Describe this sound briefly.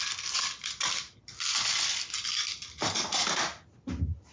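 Irregular knocks and clatter of metal tools and parts being picked up and set down on a workbench and into a tray, with scraping and rustling in between.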